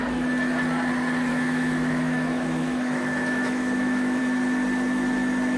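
1983 Hoover U2210 Compact Junior upright vacuum cleaner running steadily at full power with a constant hum and whine, its motor running smooth on new bearings. Near the end it is switched off and winds down.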